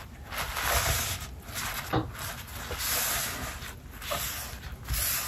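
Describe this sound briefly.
Soft scraping and rubbing as papaya seeds are worked out of the fruit and dropped onto a wooden cutting board.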